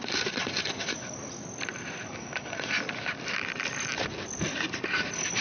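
Handling noise from a camcorder being moved about close to a cat: irregular knocks and rustles. A thin high tone is held for about two seconds from about a second in, and short high tones sound near the end.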